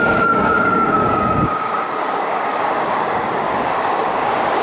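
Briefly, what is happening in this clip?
An Indian Railways WAP-1 electric locomotive gives a short horn blast.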